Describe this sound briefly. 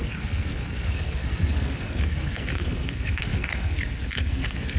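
Raccoon dogs crunching dry kibble off gravel: irregular short, sharp crunches and clicks over a steady low rumble.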